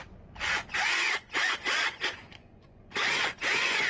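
12-volt MIKASO cordless drill driver driving a screw into a wooden board. It is run in about six quick trigger bursts, its motor whine rising and dropping with each, then, after a short pause, in two longer runs as the screw goes in.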